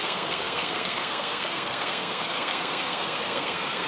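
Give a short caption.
Steady rain falling: an even hiss with a few sharper drops now and then.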